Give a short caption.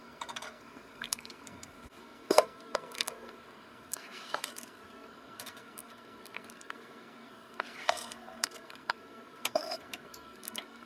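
Camp cooking sounds.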